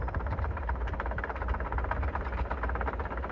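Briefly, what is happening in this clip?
Case crawler excavator travelling, its diesel engine giving a steady low rumble under a dense, rapid clatter of clicks from the moving tracks.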